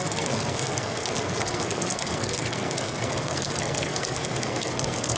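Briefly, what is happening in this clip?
A stream running over rocks: a steady rush of water flecked with many small splashes and trickles.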